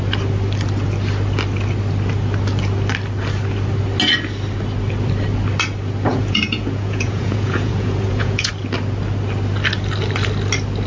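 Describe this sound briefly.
Close-up chewing and biting of stir-fried egg noodles and rice, with a metal spoon and fork clicking and clinking against a ceramic plate. A steady low hum runs underneath.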